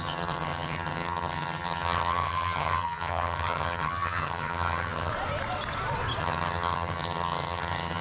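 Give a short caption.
Basketball game sounds: a ball bouncing and sneakers squeaking on a hardwood court.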